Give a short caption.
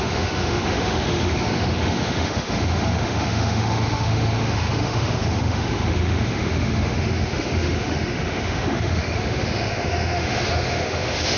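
Boat engine running steadily, a low drone with a steady hum above it, with wind on the microphone and water washing past the hull.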